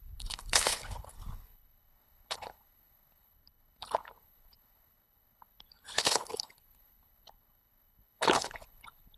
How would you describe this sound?
Sound effects > Other
Crushing small pools of ice 2
Stomping on small pools of ice in the winter in northern Sweden.
winter, frost, cold, snow, ice, crushing